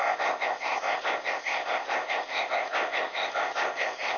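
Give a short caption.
MTH O-gauge Climax logging locomotive's onboard sound system.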